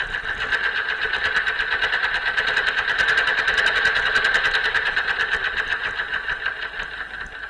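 Sewing machine running at speed with a fast, even stitching rhythm, growing louder toward the middle and easing off a little near the end.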